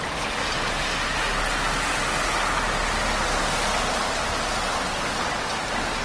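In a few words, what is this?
rain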